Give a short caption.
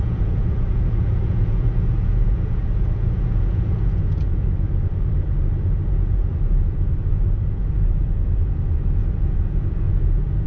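Steady low rumble of a car's road and engine noise heard inside the cabin while driving.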